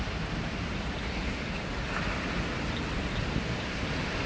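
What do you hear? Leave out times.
Strong wind rushing steadily ahead of an approaching bow-echo thunderstorm line, with a low rumble of gusts buffeting the microphone.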